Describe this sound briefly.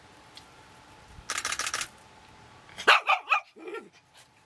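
Dogs barking in several short, sharp bursts.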